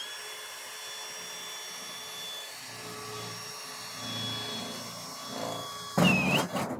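Cordless drill running at a steady whine against sheet-metal ductwork, with a rumble as it works the metal. Near the end it gets louder and its pitch sags briefly under load, then it stops.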